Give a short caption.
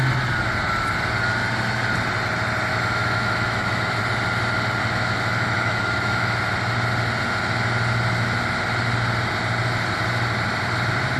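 Fire truck engine running steadily to power the aerial ladder, a thin steady whine held above the engine hum.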